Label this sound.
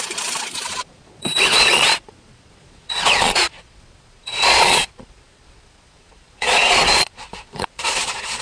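cordless drill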